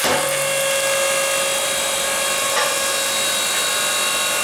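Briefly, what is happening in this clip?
Electric log splitter running: its electric motor and hydraulic pump make a loud, steady whine as the ram pushes a log toward the splitting wedge.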